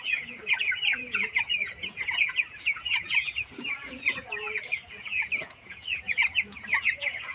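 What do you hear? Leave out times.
A flock of 18-day-old broiler chicks peeping continuously, a dense chorus of rapid, high chirps overlapping one another.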